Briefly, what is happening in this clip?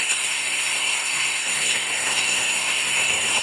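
Electric drill running continuously as it bores into the ceiling.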